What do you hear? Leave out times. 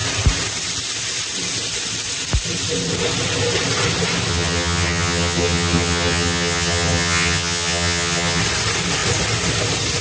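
Potato sticks frying in hot oil in a kadai: a steady sizzle, with a low hum under it and a couple of faint knocks early on.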